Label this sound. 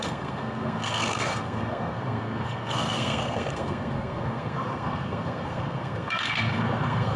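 slate pencil scraping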